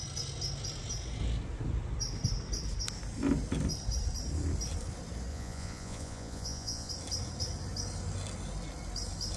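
Outdoor ambience: high-pitched chirps in quick short trills, repeating every second or two over a steady low rumble, with a brief knock about three seconds in.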